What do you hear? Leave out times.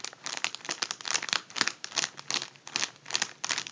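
A deflated gold foil balloon crinkled and crumpled between the fingers: a dense, irregular crackling that never stops.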